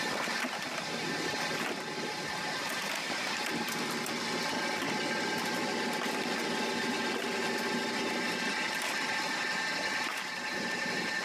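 Fishing boat machinery running steadily with a held whine, while snow crab shells clatter and knock irregularly as the catch is sorted into plastic bins by hand.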